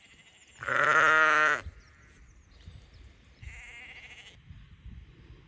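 Sheep bleating: one loud, quavering bleat about half a second in, then a fainter bleat about three and a half seconds in.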